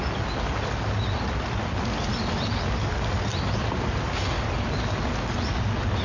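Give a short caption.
Steady rain falling on the pond's water surface: an even hiss with scattered sharp drop ticks.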